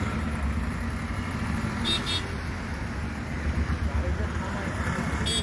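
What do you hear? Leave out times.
Traffic in a standstill jam: a continuous low rumble of idling truck and bus engines.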